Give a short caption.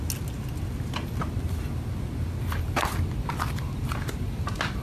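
Scattered knocks and clatter as the lawn edger is handled and set back upright on its wheels.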